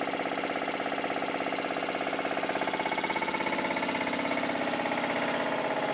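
Matsubara CMH 114A marine reciprocating air compressor, driven by an electric motor, running steadily with a rapid, even pulsing beat. Its tone shifts slightly about three and a half seconds in.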